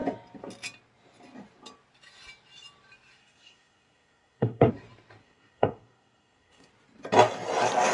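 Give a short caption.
Rusty steel lamp housing and stem being handled on a workbench: a scatter of knocks and clunks.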